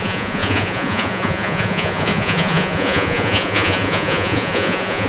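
Model railway train running along the layout track: a steady low hum with a constant patter of small clicks as the wheels run over the rail joints.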